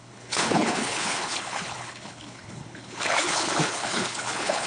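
Pool water splashing as a swimming child dives under. A sudden splash comes about half a second in and dies away, then more splashing and sloshing follows from about three seconds in.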